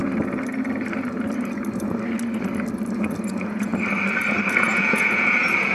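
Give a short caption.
Bicycle rolling along a concrete sidewalk, a steady rumble and rattle of the ride.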